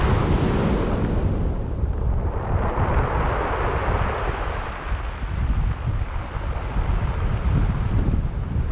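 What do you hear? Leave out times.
Surf breaking and washing up the shore in several surges, over steady wind rumble on the microphone.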